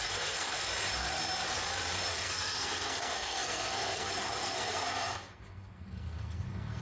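Snapper 48V cordless hedge trimmer running with its steel blades cutting through shrub branches, sped up fourfold. The steady cutting noise stops abruptly about five seconds in, leaving a quieter low rumble with a few light clicks.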